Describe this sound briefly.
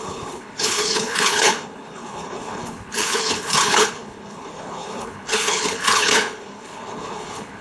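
Twin-head cotton wick-making machine running through its cycle.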